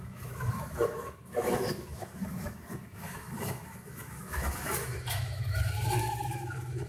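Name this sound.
motorcycle engine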